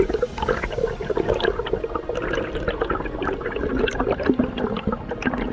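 Air bubbles gurgling and burbling underwater, heard by a submerged camera, a dense irregular bubbling throughout.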